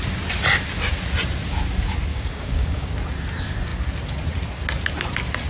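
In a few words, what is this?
dog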